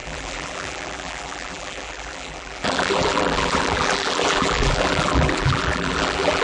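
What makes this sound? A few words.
sea waves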